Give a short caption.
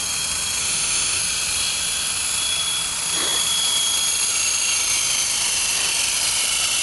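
Small electric coaxial RC model helicopter, a scale Bell UH-1 Huey, whining high as its motors and rotors run.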